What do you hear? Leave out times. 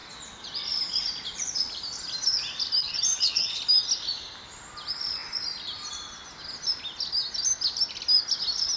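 Woodland songbird chorus: several small birds chirping and singing at once, overlapping, with a few fast trills.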